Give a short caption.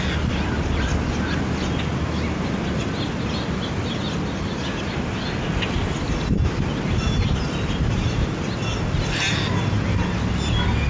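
Wild birds calling and chirping over a steady outdoor rush.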